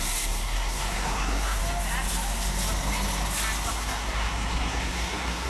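Low steady rumble of road traffic with faint background chatter from people nearby.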